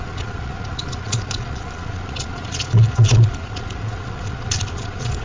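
Hands handling sticky tape and paper: light rustles and small clicks over a steady low electrical hum, with a louder knock about three seconds in.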